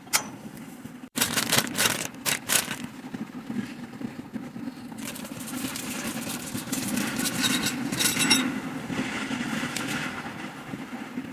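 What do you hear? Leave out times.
Steel tubes of a flat-pack stand clinking and knocking as they are handled and fitted together.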